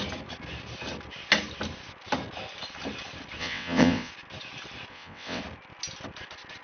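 A metal slotted spoon stirs a thick meat stew in a metal pot, scraping and knocking against the pot at an irregular pace. The clinks are sharpest about one and a half, two and a half, four and five and a half seconds in.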